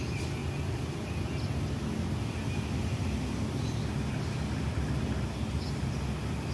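Steady low rumble of a CC 203 diesel-electric locomotive idling while its train stands at the station, waiting to depart.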